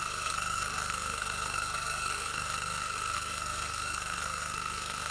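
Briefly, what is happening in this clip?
A steady hiss with a constant high-pitched whine that never changes, without any sound from the scene itself.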